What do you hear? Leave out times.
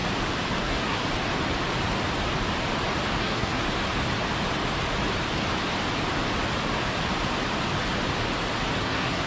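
Waterfall pouring onto rocks into a pool: a steady, unbroken rush of falling water.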